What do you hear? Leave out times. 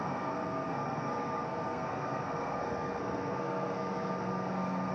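Steady cabin noise of a Bombardier CRJ900 taxiing, its two rear-mounted GE CF34 turbofans at idle, heard from inside the cabin: an even rush with a low hum and a couple of higher whining tones held at a fixed pitch.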